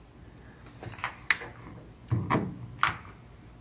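A few faint, separate clicks and light taps, spread about half a second to a second apart, from hands fitting a small stainless screw onto a cordless drill's bit.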